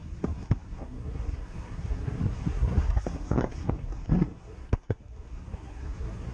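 Wind buffeting the microphone of a handlebar-mounted camera on a road bike riding along a wet road, with tyre noise underneath. Several short knocks break through, the loudest about four and a half seconds in.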